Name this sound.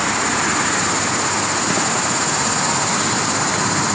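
insect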